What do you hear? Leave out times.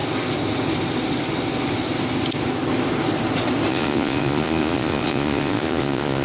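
A steady low room hum with scattered small clicks from puppies scuffling.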